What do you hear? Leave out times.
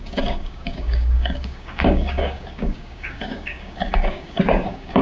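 Wooden furniture leg being screwed by hand onto the threaded bolt of a pouf's metal mounting plate, giving a series of irregular light clicks and knocks as it turns.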